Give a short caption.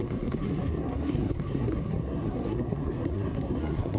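Steady rush of wind buffeting a bicycle-mounted camera's microphone while riding, mixed with the hum of tyres rolling on asphalt.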